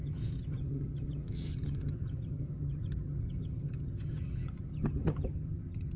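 Insects droning steadily with a fast, even pulsing, over a continuous low rumble. A couple of sharp knocks sound about five seconds in.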